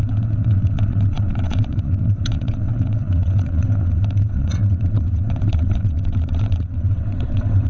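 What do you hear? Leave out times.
Steady low rumble of a bicycle rolling fast over a rough, muddy dirt trail, picked up through a handlebar-mounted camera, with frequent small rattles and knocks from the bumps.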